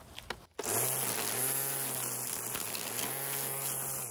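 Ryobi 24V cordless electric string trimmer, running on its 24V lithium battery, starts up about a second in and runs with a steady high buzz while the line cuts weeds. Its pitch sags briefly once in the middle, and it winds down near the end.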